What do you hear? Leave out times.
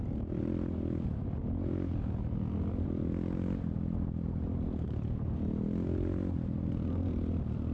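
Kawasaki KLX 125 dirt bike's single-cylinder four-stroke engine heard from on board while riding a trail, its pitch climbing and dropping again and again as the throttle opens and closes and it shifts gears.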